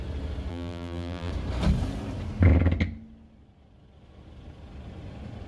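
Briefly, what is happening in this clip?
Idling car engine, a steady low rumble, with a few short sharp cracks over it.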